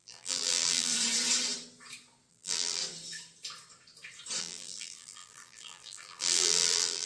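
Air and water spitting from a radiator's bleed valve into a rubber bowl in irregular hissing bursts with short gaps between: trapped air is being bled out of the radiator until only water runs.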